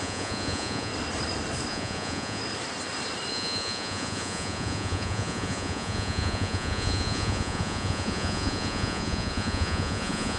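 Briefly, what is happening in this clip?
Kansas City Southern freight train rolling past, its cars making a steady rumble on the rails, with thin high-pitched wheel squeals coming and going over it.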